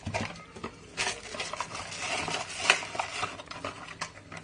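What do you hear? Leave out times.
A computer mouse being unwrapped and handled: its plastic wrapping rustles and crinkles.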